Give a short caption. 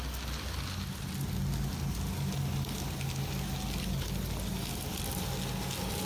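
A 16 mm scale garden-railway train running.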